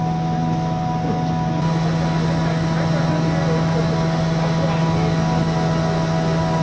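A steady low hum with a few fixed higher tones, and faint voices murmuring beneath it.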